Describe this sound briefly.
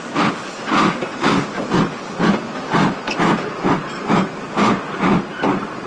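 Steam locomotive chuffing as it pulls out.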